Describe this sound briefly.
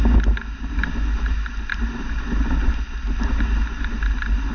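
A dog sled travelling over snow, heard from a camera mounted on the sled: a continuous low rumble and hiss of the runners sliding, with frequent small knocks and rattles as the sled bumps along.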